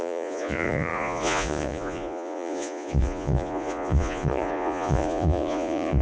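Water sloshing around a wading fisherman. About halfway through, an irregular run of short, dull thumps and knocks begins, two or three a second, from freshly netted tilapia flapping against the plastic tub.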